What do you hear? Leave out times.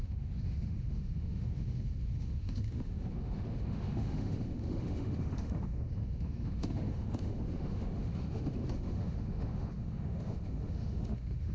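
DN iceboat's steel runners rumbling over the ice at speed: a loud, steady low rumble with wind on the microphone and scattered sharp ticks and crackles from the ice.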